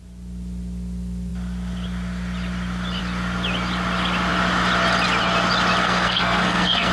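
Birds calling over and over outdoors, the calls and the background noise fading in gradually over a steady low hum.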